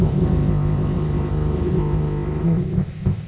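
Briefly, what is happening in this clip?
Tuk-tuk engine running steadily under way, heard from the passenger seat.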